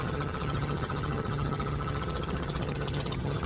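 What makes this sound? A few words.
boat engine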